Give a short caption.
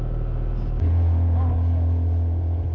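Small outboard motor running steadily with the boat under way, a steady low drone.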